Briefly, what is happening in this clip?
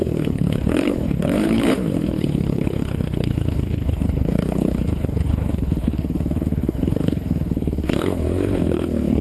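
KTM 450 SX-F Factory Edition motocross bike's four-stroke single-cylinder engine being ridden hard, its revs climbing and falling again and again through the gears.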